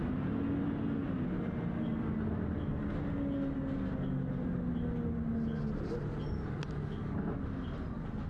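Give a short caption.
Volvo B10BLE bus's diesel engine and cooling fan heard from inside the saloon as the bus drives along: a steady, loud drone whose engine note falls, rises and shifts several times as the ZF automatic gearbox changes gear.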